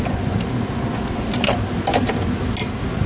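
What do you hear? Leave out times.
Irregular light clicks and ticks from a push reel mower being adjusted: pliers working the bed-bar knobs and the reel turned by hand, its blades catching on the bed knife as the bar is tightened for more friction.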